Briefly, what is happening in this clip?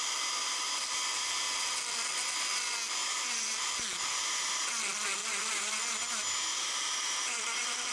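Corded handheld rotary tool grinding down a dent in a tablet's full metal body: a loud, steady motor whine whose pitch wavers up and down as the bit bears on the metal.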